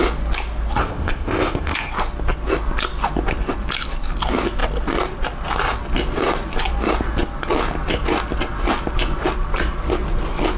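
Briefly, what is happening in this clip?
Crisp seaweed crackers being bitten and chewed close to the microphone: a dense, steady run of sharp crunches.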